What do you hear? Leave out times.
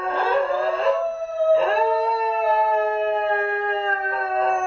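Two dogs howling together in long, drawn-out howls, one voice holding steady while the other slides upward in pitch.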